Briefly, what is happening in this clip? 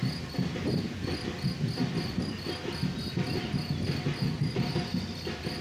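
Footsteps of many runners on a paved road, a dense, irregular patter of footfalls.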